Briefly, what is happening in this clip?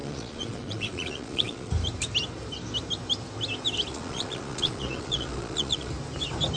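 Ducklings peeping, a steady stream of short high chirps.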